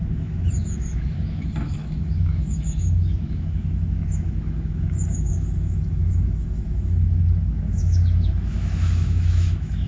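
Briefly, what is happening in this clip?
Small birds chirping in short, repeated high calls over a steady low rumble.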